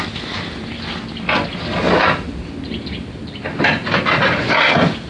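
A wooden-handled hand tool scraping and rustling across a straw-strewn stable floor, in two rough spells: one about one and a half seconds in, the other from about four to five seconds.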